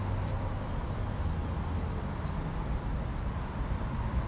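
City street traffic: a steady low engine hum from nearby vehicles over general road noise.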